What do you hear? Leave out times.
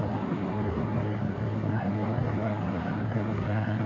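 A motor engine running steadily.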